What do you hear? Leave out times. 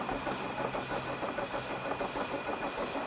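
12¼-inch gauge steam locomotive built by the Exmoor Steam Railway, working hard up a 1 in 50 climb.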